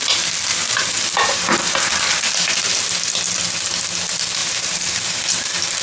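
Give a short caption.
Bacon sizzling and crackling in hot clarified butter in a pan.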